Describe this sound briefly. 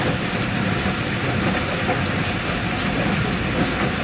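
Steady rain, a dense even hiss with a low rumble underneath that holds without a break.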